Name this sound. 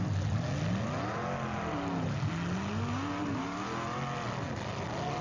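car engine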